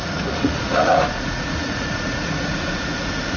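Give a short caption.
Electric Atlas humanoid robot at work handling engine covers: a steady hiss with a faint high hum runs throughout.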